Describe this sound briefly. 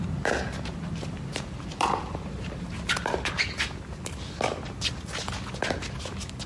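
Pickleball paddles striking a plastic pickleball in a rally.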